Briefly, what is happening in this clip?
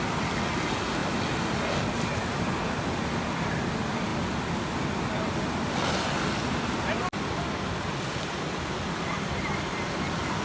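Fire engines running, a steady rumbling roar with a hiss over it, and indistinct voices underneath.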